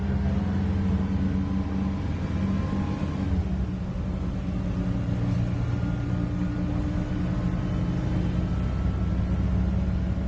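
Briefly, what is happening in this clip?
Alexander Dennis Enviro 300 bus with a MAN diesel engine, heard while it is driven: the engine note rises and falls with the revs over a loud, steady drone from the engine cooling fan. The bus sounds poorly.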